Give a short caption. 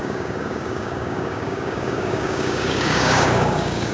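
Steady outdoor background noise.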